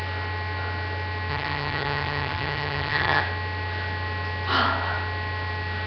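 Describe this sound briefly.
Steady low electrical mains hum.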